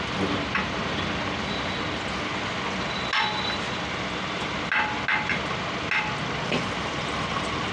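Sharp metal-on-metal taps and clinks from a hammer and hand tools working the crankshaft into a Piaggio auto-rickshaw engine crankcase while the crankshaft is being set. There are about nine knocks, with a quick cluster of them around the middle, over a steady background noise.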